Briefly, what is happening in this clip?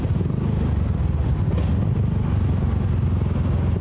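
Motorcycle engine running while riding, a loud low rumble that goes on without a break.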